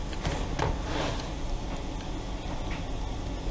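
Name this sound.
laptop case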